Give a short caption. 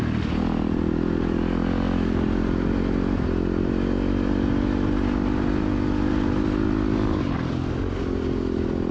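Yamaha YZ dirt bike engine, heard close up from the rider's helmet, under way with the revs climbing and dropping again and again as the throttle and gears change.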